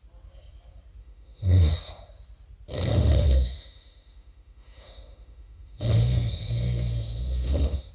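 A man snoring in his sleep: three loud snores, a short one about a second in, another about a second later, and a longer drawn-out one near the end.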